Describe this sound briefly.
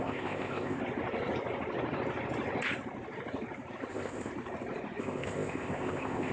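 Electrolux LDD16 top-load washing machine in its final spin cycle: the tub spins with a steady rushing whir.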